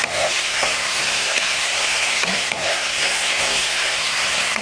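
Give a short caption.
Broccolini, carrots and red pepper sizzling in a hot wok with a steady hiss while a wooden spatula stirs them. The spatula gives a few sharp knocks against the pan along the way.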